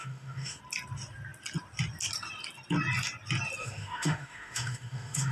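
Close-up eating sounds: chewing of chole bhature eaten by hand, with scattered short sharp clicks.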